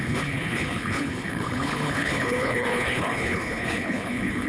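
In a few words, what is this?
motocross bikes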